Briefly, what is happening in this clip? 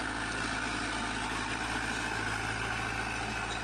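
Self-propelled crop sprayer's diesel engine running steadily at a distance as it drives across the field spraying.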